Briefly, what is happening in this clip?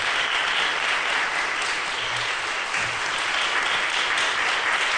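Audience applauding, a dense, steady clapping.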